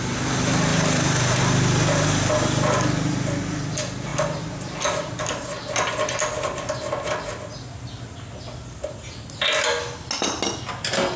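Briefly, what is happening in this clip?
Repeated sharp metallic taps and clinks of hand tools working on a Honda GX160 single-cylinder petrol engine.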